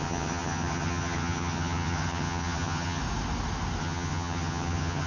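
Road traffic noise from cars and SUVs passing on a multi-lane road: a steady wash of tyre and engine sound with a strong low rumble.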